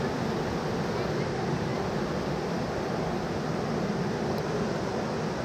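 Steady hubbub of a busy street-market crowd: many overlapping voices blend into an even murmur.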